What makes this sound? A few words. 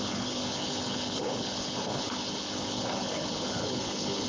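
compression tester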